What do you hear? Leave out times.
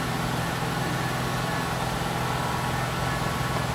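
A steady, unchanging machine hum with a fainter, higher whine above it.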